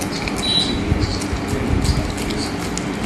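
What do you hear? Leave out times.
Border collie licking and chewing soft durian flesh from a hand: faint, irregular small smacking clicks of the dog's mouth.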